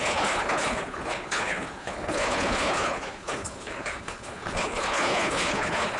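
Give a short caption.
Boxing gloves hitting a hanging heavy bag in a fast, continuous run of punches.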